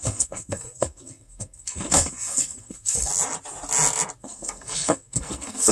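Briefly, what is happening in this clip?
Shrink-wrapped vinyl record jackets being handled and slid out of cardboard shipping boxes: an irregular run of rustles, slides and light knocks.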